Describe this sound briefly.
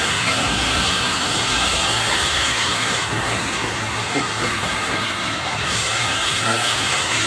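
Pen-style tattoo machine running with a steady electric buzz as the needle works ink into skin.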